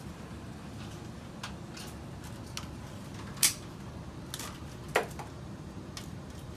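Cat6 network cables being handled at a rack with a plastic cable manager: scattered light clicks and taps, with two sharper clicks about three and a half and five seconds in, over a steady low hum.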